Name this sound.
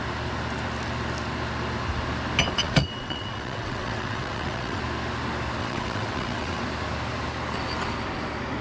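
metal mold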